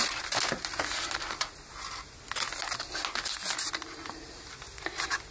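Thick collaged pages of an altered art book being turned and handled: paper rustling and crinkling, with a scatter of short taps and clicks.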